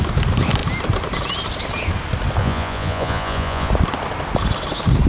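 Irregular low rumbling and knocking from a handheld camera being carried along outdoors, with a small bird chirping briefly about one and a half seconds in and again, in a quick run of notes, near the end.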